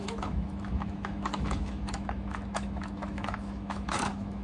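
Irregular light clicks and taps of hands handling plastic power tools and batteries, with one louder scrape about three and a half seconds in, over a steady low hum.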